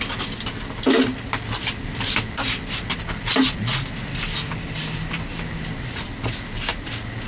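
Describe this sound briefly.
Objects handled on a wooden workbench: a quick run of light clicks and rubbing, broken by sharper knocks.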